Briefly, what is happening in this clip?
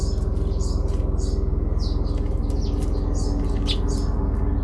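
Eurasian tree sparrows chirping, many short high chirps in quick succession, over a steady low hum.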